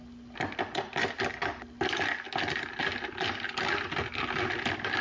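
Ice cubes clinking against the inside of a glass bottle as an iced latte is stirred. The sharp clinks start about half a second in and come several a second from about two seconds in. A low steady hum is also there for the first two seconds.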